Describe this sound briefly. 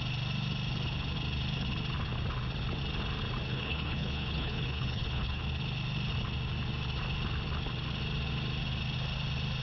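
Motorcycle engine running steadily under way on a gravel road, a constant low drone with road noise and no change in speed.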